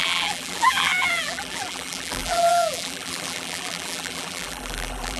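Heavy rain falling steadily on pavement, with a woman's anguished crying: three wailing, wavering cries in the first three seconds. Near the end a low rumble swells under the rain.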